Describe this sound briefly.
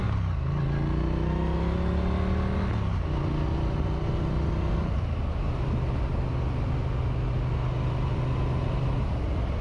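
Triumph Street Twin's 900cc parallel-twin engine running through its exhaust on the move, revs rising and falling.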